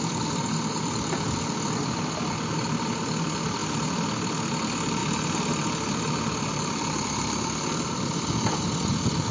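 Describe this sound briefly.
Mahindra VX backhoe loader's diesel engine running steadily at low revs while the backhoe digs, with a few short knocks.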